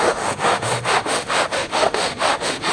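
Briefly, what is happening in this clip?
Stiff hand brush scrubbing a soap-foamed rug in rapid, even back-and-forth strokes, a dense scratchy rasp.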